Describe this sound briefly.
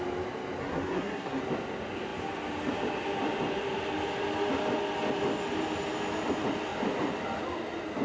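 JR East E233-3000 series electric multiple unit pulling out and gathering speed.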